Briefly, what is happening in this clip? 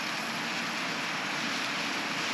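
John Deere combine harvesting field corn with its corn head: engine and threshing machinery running steadily at a loud, even level, a dense mechanical hum and rush.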